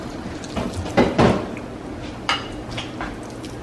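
Wooden spoon stirring sticky rice in a cast-iron pot: soft scraping with a few sharp knocks of the spoon against the pot, the loudest about one and a half seconds in.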